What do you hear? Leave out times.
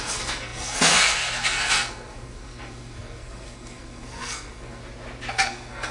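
Cat lapping milk from a small square ceramic dish, its tongue and chin clicking and knocking against the dish.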